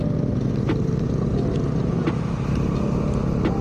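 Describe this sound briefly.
Scooter riding along, its engine running steadily under heavy wind rush on the microphone.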